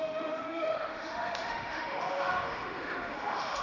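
Gym ambience of a basketball game in play: a basketball bouncing on the hardwood floor, with a couple of sharp knocks, under the echoing voices of players and spectators in the hall.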